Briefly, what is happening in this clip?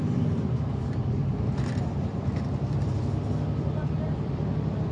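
Inside a New Flyer XD40 diesel transit bus under way: steady drone of the diesel engine and drivetrain with road noise.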